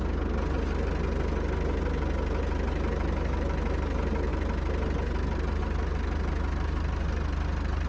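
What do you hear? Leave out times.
Tractor engine running with the rear PTO-driven snowblower spinning.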